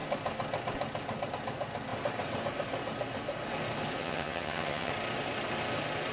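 De-Terminator bowling-ball spinner running, with the ball whirring on its rollers during a spin-time test. A fast rhythmic rumble fades away over the first few seconds, and the sound drops a step about a second in.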